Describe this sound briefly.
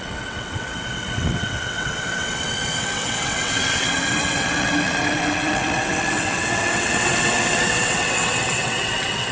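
Class 465 Networker electric train moving through a station. Its traction equipment gives a steady whine of several held tones.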